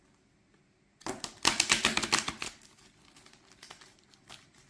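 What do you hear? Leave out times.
A thick 110-card deck of glossy oracle cards being shuffled by hand.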